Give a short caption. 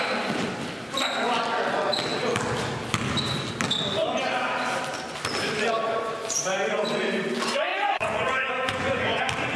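Live basketball game sound in a gym hall: the ball bouncing on the court, sneakers squeaking and players' voices calling out, all echoing in the large room.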